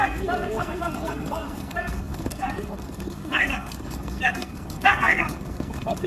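Men's voices calling out in short shouts scattered through the drill, loudest near the end, with no clear words.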